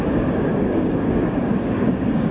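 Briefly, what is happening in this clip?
Steady, loud jet rumble from a Bombardier CRJ700 regional jet's two rear-mounted turbofans as it flies away on final approach.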